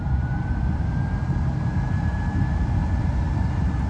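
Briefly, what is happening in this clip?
Steady low rumble of the moving train.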